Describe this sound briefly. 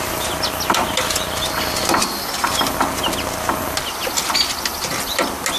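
Scattered sharp metal clicks and taps, spaced irregularly, as the wet-clutch adjuster of a 1959 Case 300B tractor is worked back a few clicks to loosen an over-tightened clutch.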